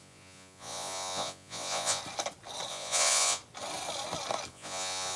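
SmartyKat Hot Pursuit motorised cat toy running, its motor whirring as it turns the wand under the nylon cover, starting about a second in. About three seconds in comes a brief loud burst of rapid clicking from its mechanism.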